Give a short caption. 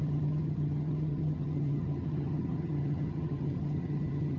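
Cabin noise of a Boeing 747-400 climbing after takeoff: a loud, steady rush of airflow and engine noise from its four General Electric CF6 turbofans, with a faint steady whine.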